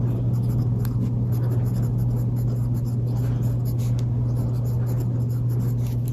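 A pen writing on a paper workbook page, a run of short, faint scratching strokes as words are written out. A steady low hum runs underneath.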